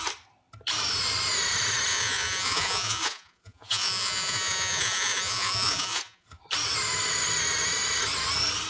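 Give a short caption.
Greenworks 24V brushless 1/2-inch drill driver in its faster gear 2, boring into wood with a 5/16-inch auger bit.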